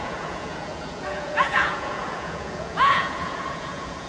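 Short, high-pitched yelping cries, a pair about one and a half seconds in and a louder one about three seconds in, over a steady murmur of background noise.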